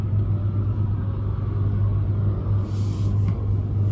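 Steady low background hum, with two short soft hisses in the second half.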